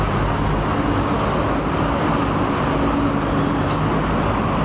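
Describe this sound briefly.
City street traffic.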